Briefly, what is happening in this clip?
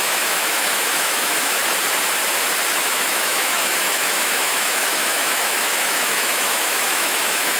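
75-ton-class liquid-fuel rocket engine firing on a test stand: a loud, steady rushing noise of exhaust, even and without rhythm and with little deep rumble.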